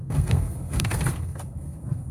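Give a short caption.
Car driving slowly: a steady low rumble of engine and road noise.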